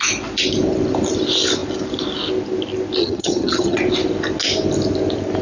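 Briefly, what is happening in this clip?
Close-miked chewing and biting of roasted chicken.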